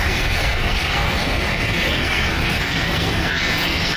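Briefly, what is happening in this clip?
Birds chirping and calling in trees over a steady low rumble.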